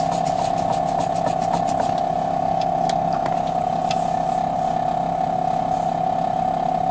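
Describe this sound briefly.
A steady mechanical hum.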